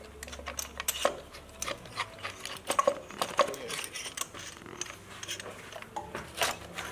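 Irregular metallic clicks and clinks of hand tools and the threaded pullers of a fuel-injector puller plate, being worked to draw the injectors out of a BMW B48 cylinder head. A low hum underneath stops about one and a half seconds in.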